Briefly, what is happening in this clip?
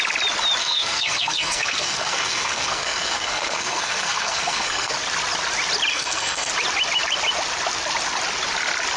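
Forest ambience: a steady hiss.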